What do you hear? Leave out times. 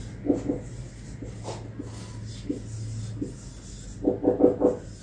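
Marker pen squeaking and rubbing on a whiteboard as a word is written in short strokes.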